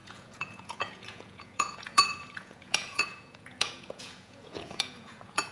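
Spoons clinking against a ceramic soup bowl: a string of irregular sharp clinks, each with a short ring, the loudest a little after two seconds in.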